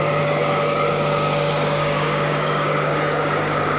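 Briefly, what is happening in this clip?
GE WDG4G diesel locomotive's engine running steadily while the locomotive stands still, a loud, even hum with a few constant tones, close by.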